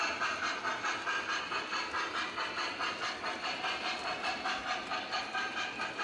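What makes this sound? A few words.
model train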